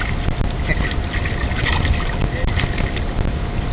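A hooked dorada splashing and thrashing at the water's surface beside the boat while being played on a rod, heard as scattered splashes over a steady low rumble.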